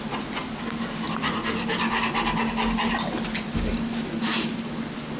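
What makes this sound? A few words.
dog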